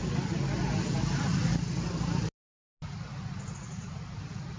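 Steady low rumble with hiss, broken by a half-second gap of total silence about two seconds in, where the recording is cut. After the gap it comes back quieter.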